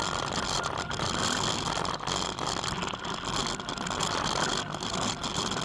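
Mountain bike riding down a rough gravel trail: steady tyre rolling noise with the bike clattering and rattling over bumps.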